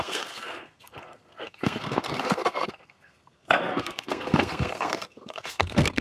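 Mountain bike clattering down a rocky, rooty trail: tyres crunching and scraping over dirt and stones with the bike rattling on each hit, in bursts with a short lull about halfway. A heavy thump comes near the end.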